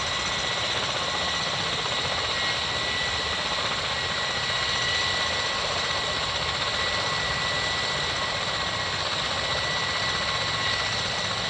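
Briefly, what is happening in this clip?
MV-22 Osprey tiltrotor running on the ground. Its twin turboshaft engines give a loud, steady whine over a continuous rushing noise.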